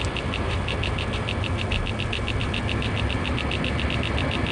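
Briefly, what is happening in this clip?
Intro sound bed.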